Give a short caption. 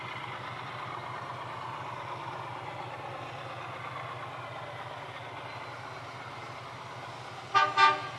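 Diesel locomotive 958 approaching from a distance: its engine drone grows steadily louder.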